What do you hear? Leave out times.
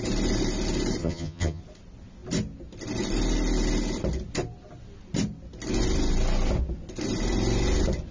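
Industrial straight-stitch sewing machine sewing a seam through three layers: non-woven TNT, acrylic batting and lining.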